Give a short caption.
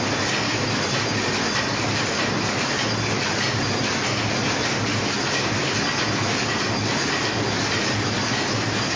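High-speed paper cup forming machine running, a steady, rapid mechanical clatter that keeps on without pause.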